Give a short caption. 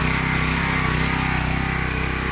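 Mechpro 7 hp single-cylinder petrol pressure washer running steadily just after starting.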